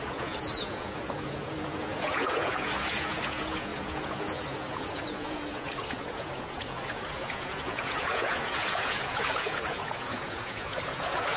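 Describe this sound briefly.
Gentle waves lapping on a rocky sea shore, faint and steady.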